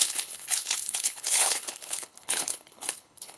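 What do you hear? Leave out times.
Foil booster-pack wrapper crinkling in irregular bursts as a Yu-Gi-Oh pack is opened and handled.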